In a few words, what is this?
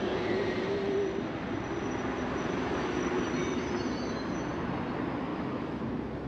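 train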